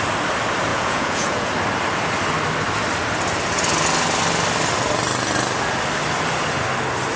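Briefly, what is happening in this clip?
Steady road traffic noise: a continuous rush of passing vehicles with a low engine hum underneath.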